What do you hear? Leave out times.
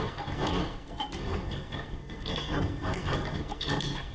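Tubing cutter being turned around a copper pipe.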